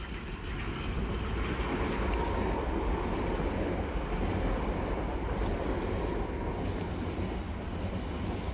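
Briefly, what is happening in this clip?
London Underground Piccadilly line 1973 Stock tube train running through the station without stopping.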